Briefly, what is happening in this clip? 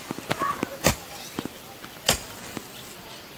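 Heavy hand hoe (a Garhwali kutla) striking hard, dry, stony ground.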